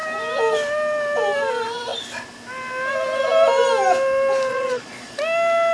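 A dog howling: three long, steady howls, the last starting near the end, each sliding down in pitch as it fades out.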